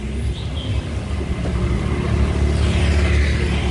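Street traffic with a steady low rumble, and a motorbike passing close, louder about three seconds in.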